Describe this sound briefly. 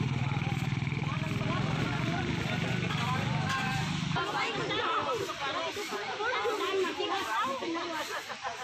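Many people talking at once, with a vehicle engine running steadily underneath.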